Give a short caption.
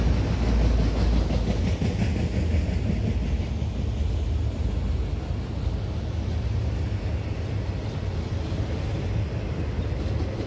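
Freight train of enclosed autorack cars rolling past at steady speed: a continuous loud rumble of steel wheels on the rails, with fine rapid clatter and no locomotive sound.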